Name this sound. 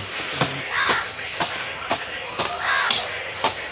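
crow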